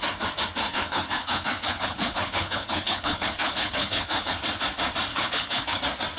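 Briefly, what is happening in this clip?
A Denver & Rio Grande Western K-36 class 2-8-2 narrow-gauge steam locomotive working a train, with a steady, rapid chuff of exhaust beats.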